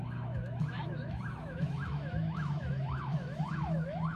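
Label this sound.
siren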